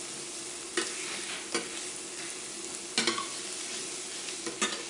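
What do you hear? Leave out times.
Garlic and chopped ingredients sizzling as they fry in a stainless steel pan, stirred with a metal spatula that scrapes and knocks against the pan several times.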